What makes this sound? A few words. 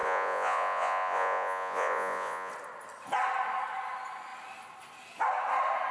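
dog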